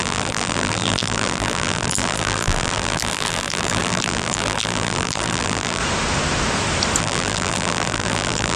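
Steady rush of a nearby stream, with a scattered run of about eight sharp clicks and taps from about a second in to about five seconds in.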